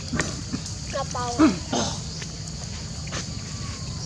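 Long-tailed macaques calling: a short run of brief high-pitched calls, then a louder low call falling in pitch, all within the first two seconds, over a steady background hiss.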